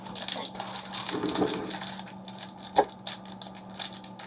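Crinkly plastic wrapper of a sweet crackling in quick irregular bursts as it is twisted and pulled open by hand, with one sharp click about three seconds in.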